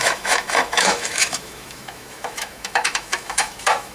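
Screwdriver turning screws out of the sheet-metal casing of a Cessna aircraft combustion heater: a run of sharp metallic clicks and ticks at irregular spacing, the loudest about a second in and another near the end.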